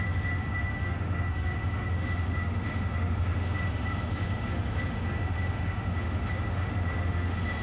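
Railway level-crossing bell ringing steadily, about two strokes a second, over the low rumble of an approaching diesel freight train.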